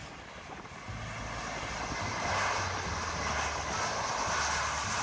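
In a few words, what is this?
jet airliner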